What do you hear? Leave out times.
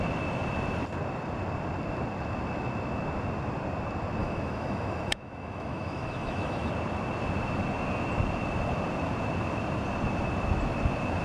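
River water rushing over rocky rapids and a small waterfall, a steady rush with a thin high-pitched whine running through it. Two brief clicks break it, where the recording cuts.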